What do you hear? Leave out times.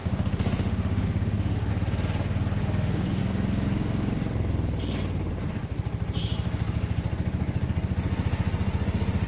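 Auto-rickshaw's small engine running as it drives through town traffic, heard from inside the open cabin. The engine pitch shifts up and down as it speeds up and slows.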